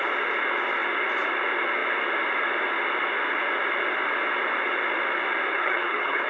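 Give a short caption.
Uniden Bearcat CB radio's speaker on AM channel 28 putting out a steady, loud hiss of static, with no voice, while its signal meter shows a weak station held at about 3.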